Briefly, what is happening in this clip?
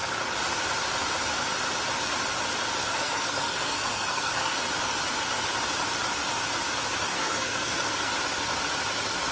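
Band sawmill running with a steady, unbroken mechanical noise.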